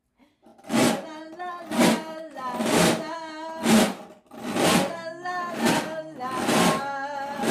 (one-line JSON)
{"title": "Hopowo, Polska - Burczybasy, old Kashubian instrument", "date": "2014-06-14 12:09:00", "description": "Dźwięki nagrane w ramach projektu: \"Dźwiękohistorie. Badania nad pamięcią dźwiękową Kaszubów.\" The sounds recorded in the project: \"Soundstories. Investigating sonic memory of Kashubians.\"", "latitude": "54.26", "longitude": "18.24", "altitude": "229", "timezone": "Europe/Warsaw"}